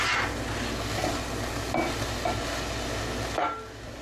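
Diced onion, garlic and celery sizzling in a skillet as a wooden spatula stirs them. There is a steady sizzle with a few sharp knocks of the spatula against the pan, the loudest about three and a half seconds in.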